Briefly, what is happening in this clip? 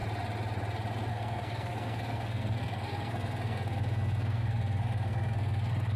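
Motorcycle engine of a tricycle (motorcycle with sidecar) running steadily, heard from inside the sidecar while riding, with a low hum.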